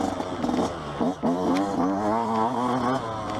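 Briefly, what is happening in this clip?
Yamaha YZ125 single-cylinder two-stroke dirt bike engine under way, its pitch rising and falling over and over as the throttle is worked. Frequent short knocks and clatter from the bike run through it.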